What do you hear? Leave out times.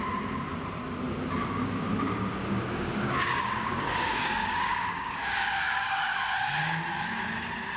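Ford Mustangs' tyres squealing in long, wavering screeches that fall and rise in pitch as the cars slide around a tight track, with their engines running underneath. The squeals come in several long stretches.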